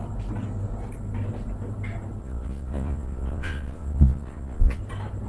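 Handling noise of hands turning a smartphone over: small clicks and rubs, with two low thumps about a second apart late on, over a steady low hum.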